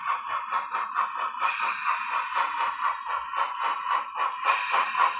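Steam exhaust chuffs from a Soundtraxx Tsunami sound decoder, played through the small onboard speaker of an HO scale brass 2-8-2 Mikado model locomotive as it runs. The chuffs come in a steady, even beat of about four a second, with a thin, tinny tone.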